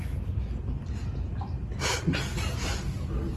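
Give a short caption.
Stifled laughter: a few short, breathy snorts and puffs of air forced through noses and covered mouths, over a low steady room hum.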